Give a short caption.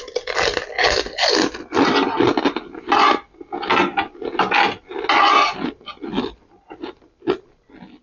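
Crunching and chewing of crispy scrambled egg in a person's mouth, picked up by a lapel mic.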